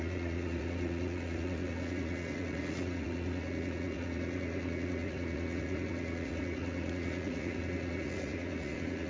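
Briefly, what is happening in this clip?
Skid steer engine idling steadily, with a few faint scrapes of the bale's net wrap being cut.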